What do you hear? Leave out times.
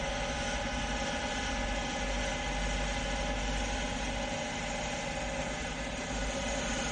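Automatic wood-turning lathe spinning a wooden blank while its cutter shapes prayer beads: a steady machine whine with several held tones under a high hiss of cutting.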